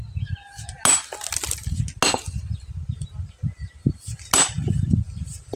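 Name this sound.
sledgehammer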